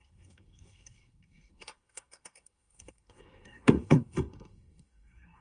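Handling noise from small lens-adapter parts: a few light clicks about one and a half seconds in, then a louder cluster of knocks and taps about three and a half seconds in as an adapter plate is picked up. A faint, short wavering tone follows near the end.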